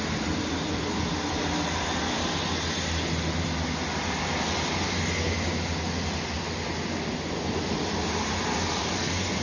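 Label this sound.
diesel train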